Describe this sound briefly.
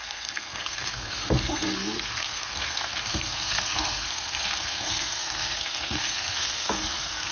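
Sliced onions sizzling in hot oil with whole spices, a steady crackling hiss dotted with small pops. They are stirred with a wooden spatula.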